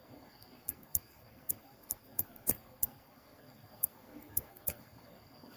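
About ten sharp, irregular taps and clicks of a stylus on a touchscreen during handwriting, coming between about one and five seconds in. A faint steady high whine sits underneath.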